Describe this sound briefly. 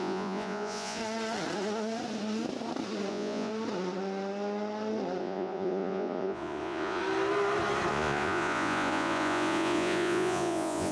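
Racing car engines revving hard up through the gears in several short clips one after another. The pitch climbs and drops sharply at each gearshift.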